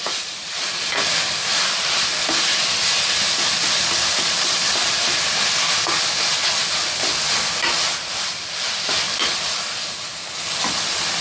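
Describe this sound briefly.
Minced meat and sliced onions sizzling in hot oil in a kadai on high flame while being fried (bhuna). A spatula stirs and turns the mince steadily, with irregular scrapes and light knocks against the pan.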